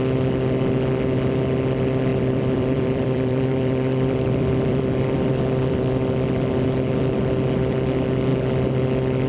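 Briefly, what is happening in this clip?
Gyroplane engine and propeller running steadily in cruise flight, the pitch holding even throughout.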